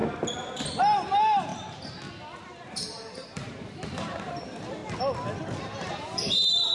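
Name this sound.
basketball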